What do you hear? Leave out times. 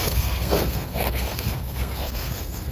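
Gloved hand rustling through grass and moss while picking funnel chanterelles: irregular rubbing and scraping, in short uneven strokes.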